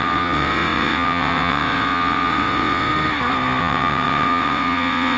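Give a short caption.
Aprilia Tuono Factory's engine heard onboard at track speed, its pitch climbing and falling with the throttle and dipping sharply several times at gear changes, over steady wind rush.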